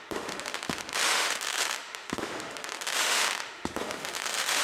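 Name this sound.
firework battery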